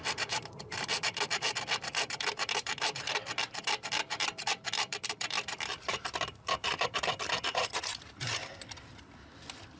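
Fast, rhythmic rasping strokes of a blade cutting through a car's heater hose tube, stopping a couple of seconds before the end.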